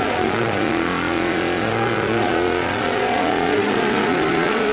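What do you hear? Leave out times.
A 358 cubic inch small-block Chevrolet V8 race engine is held under throttle.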